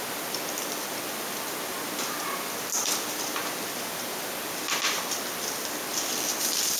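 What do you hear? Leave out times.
Small handling sounds from a bike light and its battery cable being fiddled with.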